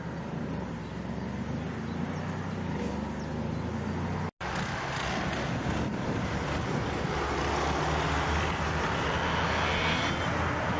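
Audi A8 sedans driving on a road: a steady low engine note, a brief total drop-out of sound about four seconds in, then engine and tyre noise building as the camouflaged A8 prototype approaches.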